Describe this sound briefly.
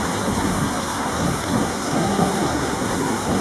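Heavy rain falling steadily during a thunderstorm.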